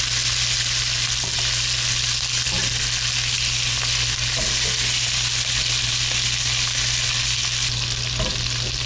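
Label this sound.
frying food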